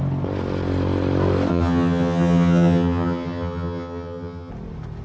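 A motor vehicle's engine passing by: a steady engine note that swells to its loudest about two and a half seconds in, then fades away.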